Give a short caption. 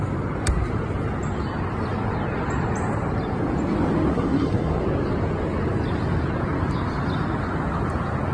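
Steady rush of river water around a kayak drifting in the current, with a few light knocks.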